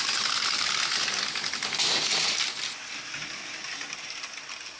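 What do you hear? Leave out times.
HO scale model freight train rolling past, its small metal wheels on the track making a steady rolling noise.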